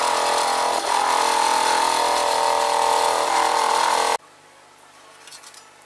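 Wood lathe spinning a homemade sandpaper drum sander with a board pressed against it: a steady high whine over the hiss of sanding. It cuts off abruptly about four seconds in, leaving only a faint background.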